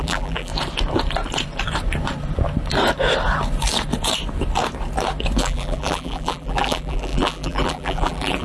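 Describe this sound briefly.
Raw red chili peppers, dipped in a thick paste, being bitten and chewed close to a clip-on microphone: a dense, continuous run of crisp crunches and wet chewing clicks.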